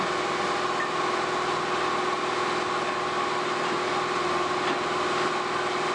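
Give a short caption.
Road-rail hydraulic excavator's diesel engine running steadily, with a steady whine over it, as its grab lifts a section of track.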